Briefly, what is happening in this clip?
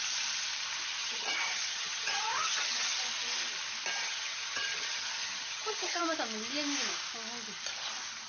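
Chicken curry sizzling and frying in a metal pan while a metal spoon stirs it, scraping and clicking against the pan. Several short squeaky sliding tones come and go over the sizzle.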